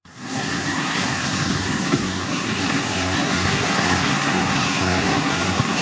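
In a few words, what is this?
combine harvester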